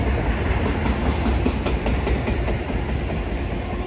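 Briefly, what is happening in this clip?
Enclosed autorack cars of a freight train rolling past at close range: a steady, loud rumble of steel wheels on rail with scattered light clicks.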